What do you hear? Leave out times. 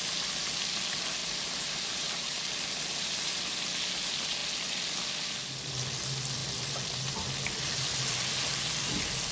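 Flour-coated chicken tenders deep-frying in hot oil in a pan.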